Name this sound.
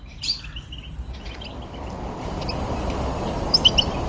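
songbirds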